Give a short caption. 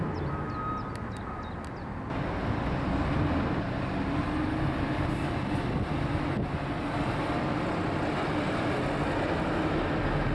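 Heavy diesel engines running steadily.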